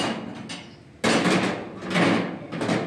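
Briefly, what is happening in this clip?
Metal kitchen utensils clattering and scraping against a pot on a gas stove, in about five separate sharp bursts, each fading quickly.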